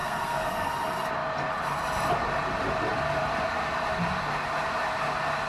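Band sawmill running and ripping a squared meranti timber as it is fed through the blade: a loud, steady sawing noise over a constant tone.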